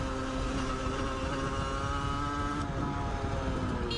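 Sport motorcycle engine running as the bike rides through city traffic, heard from the rider's helmet camera over a low rumble, its note shifting about three seconds in. A horn starts honking near the end.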